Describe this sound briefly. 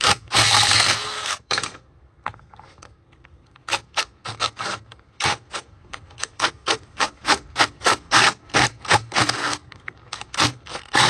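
Socket ratchet on a long extension working bolts out of a large electric motor's metal housing: quick runs of ratchet clicks in spurts, with a few longer noisy bursts.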